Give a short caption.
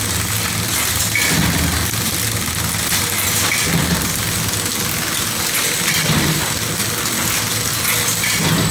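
Horizontal flow-wrapping machine running: a steady low hum under dense small clicks and crackles.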